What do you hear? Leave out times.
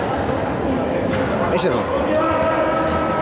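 Futsal ball being kicked and bouncing on a hard indoor court, with players and spectators shouting, echoing in a large sports hall.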